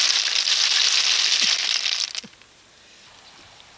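Live snails poured from a basket into a woven bamboo tray, their shells rattling and clattering against the weave and each other as a dense run of small clicks that stops abruptly about two and a half seconds in.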